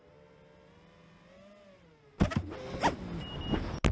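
FPV quadcopter's motors whining faintly and steadily, the pitch bending up and back down, then about two and a half seconds in the drone crashes: a sudden loud impact followed by clattering and a surging motor whine as it tumbles through the grass.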